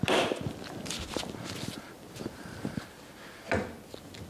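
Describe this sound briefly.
Outboard motor cowling being seated and latched: a few sharp knocks and clicks over low handling noise.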